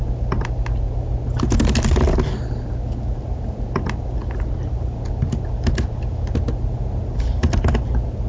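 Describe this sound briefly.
Computer keyboard typing in short bursts.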